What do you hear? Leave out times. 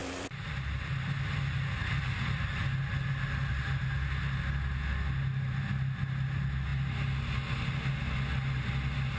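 Single-engine propeller plane approaching and passing close.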